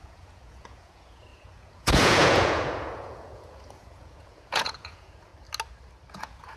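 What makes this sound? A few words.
shotgun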